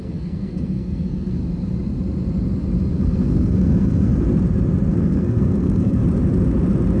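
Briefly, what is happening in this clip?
Airbus A321-231's IAE V2500 turbofan engines spooling up to takeoff thrust, heard from inside the cabin over the wing.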